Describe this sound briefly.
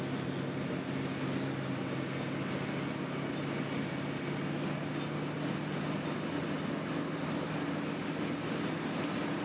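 John Deere combine harvester running steadily while cutting wheat: a low, even engine drone under a broad mechanical rush from the header and threshing machinery.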